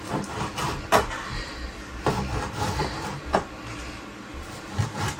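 Chef's knife cutting raw red snapper fillet into chunks on a plastic cutting board: a series of sharp knocks as the blade hits the board, roughly one every second or so.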